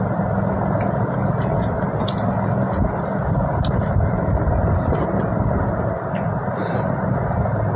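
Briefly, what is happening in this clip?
People eating with their hands: chewing and lip smacks.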